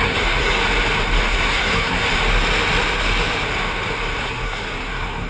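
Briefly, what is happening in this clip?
ATV engine running steadily while riding, with tyre noise on the gravel and wind on the microphone.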